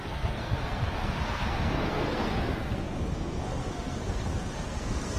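Small sea waves breaking and washing up a sandy shoreline in a steady wash of surf, with wind rumbling on the microphone.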